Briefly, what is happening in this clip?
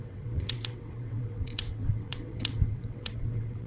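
Buttons being pressed: scattered, irregular clicks, a handful at a time, over a steady low hum.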